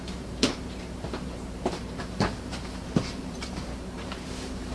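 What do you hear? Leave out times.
Scattered short clicks and knocks over a steady low hum.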